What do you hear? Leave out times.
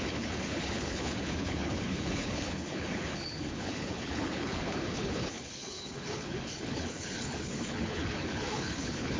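Freight train cars rolling past close by: a steady rumble and clatter of steel wheels on the rails.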